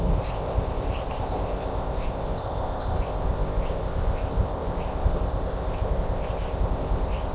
3 minute recording of my back garden recorded on a Yamaha Pocketrak
Dorridge, Solihull, UK, 13 August 2013